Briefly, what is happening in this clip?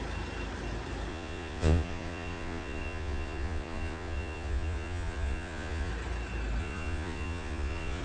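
A delivery box truck's reversing alarm beeping over and over, a short high tone repeated, over the low rumble of its running engine.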